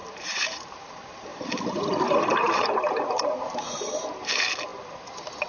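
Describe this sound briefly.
Scuba diver breathing through a regulator underwater.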